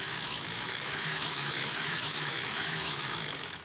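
Hand-cranked circular sock knitting machine running: a steady rattle of the latch needles riding up and down through the cams as the crank turns, knitting rows of the cuff. It stops just before the end.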